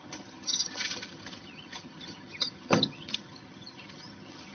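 Mostly quiet, with a short rustle under a second in and a single dull thump about three seconds in, over faint bird chirps.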